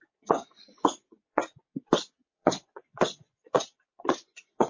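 Footsteps walking on a bare concrete floor, a short scuffing step about twice a second at an even pace.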